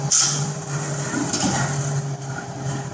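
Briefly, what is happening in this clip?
Modified 4x4's engine running at low revs while the vehicle crawls over boulders, the revs rising and falling gently with the throttle. A few sharp knocks come through.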